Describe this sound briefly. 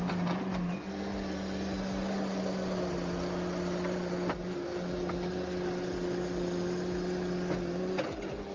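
Heavy diesel machinery running at high, steady revs, with the pitch dipping briefly a few times and a few knocks: a tracked excavator working to pull a John Deere skidder out of deep mud.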